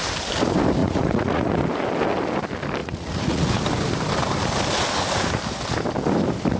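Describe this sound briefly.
Wind buffeting the microphone of a camera carried by a moving skier.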